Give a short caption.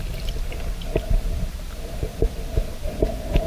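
Underwater sound through a submerged camera: a low rumble of moving water with scattered sharp clicks and knocks, and a faint hum that comes and goes.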